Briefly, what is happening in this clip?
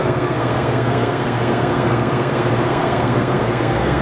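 Steady low hum and hiss of a large assembly hall's ambient noise, unchanged throughout.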